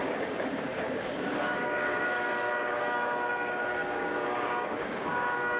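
Double-stack intermodal freight cars rolling past on a curve, with a steady wheel-and-rail rumble. From about one and a half seconds in, several steady high tones sound together over it, dipping briefly and then resuming.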